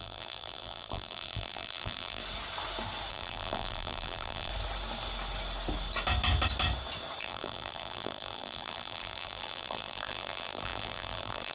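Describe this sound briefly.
Battered chicken drumsticks deep-frying in oil at about 130 °C for the first fry: a steady sizzle with scattered pops.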